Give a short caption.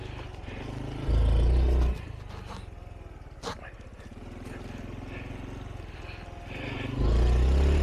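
Honda Trail 125's small single-cylinder four-stroke engine running as the bike is ridden, rising and falling in pitch with several louder bursts of throttle.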